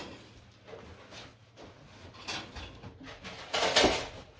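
Large floor cushions handled and stood on end against a wall: a short knock at the start, soft rustling, then a louder thud and rustle about four seconds in as one is set down.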